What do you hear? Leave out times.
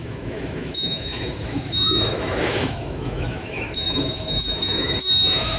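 Bangles on a wrist clinking.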